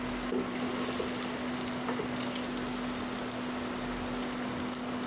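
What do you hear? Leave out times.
Battered green-chilli fritters (mirchi bajji) frying in hot oil in a small pan: a steady sizzle, with a few sharp taps of a metal slotted spoon against the pan as the fritters are lifted out. A steady low hum runs underneath.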